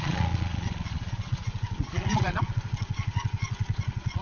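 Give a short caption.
Small motorcycle engine running as it carries riders along a dirt track.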